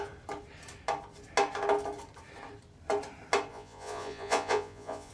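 A dozen or so sharp, irregular metallic clinks, several with a short ring after them: a screwdriver working on the metal case of a golf cart battery charger that is being taken apart.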